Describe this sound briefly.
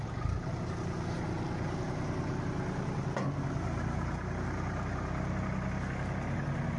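Kubota compact diesel tractor's engine running steadily while its front-end loader works logs.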